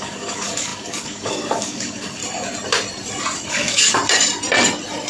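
Clinks and scrapes of stainless-steel kitchenware as a steel tray holding paneer is handled: one sharp click about two and a half seconds in, then a quick cluster of louder clinks near the end.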